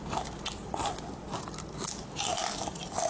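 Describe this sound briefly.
Crisp tortilla chips being bitten and chewed.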